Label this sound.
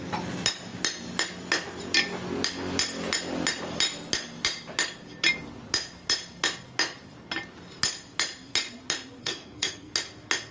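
hammer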